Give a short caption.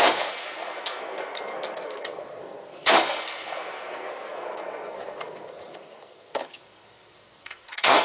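AK-47 rifle firing 7.62×39 mm rounds, single aimed shots.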